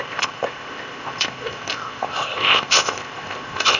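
Close mouth sounds of a person biting into and chewing stir-fried baby octopus: sharp wet smacking clicks about once a second, with a short stretch of chewing noise between them.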